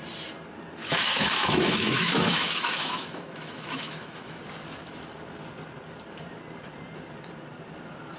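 Packaging crinkling and rustling as boots are pulled out and handled. It comes as a loud burst about two seconds long, starting about half a second in, with a few sharper crackles, followed by a couple of faint handling ticks.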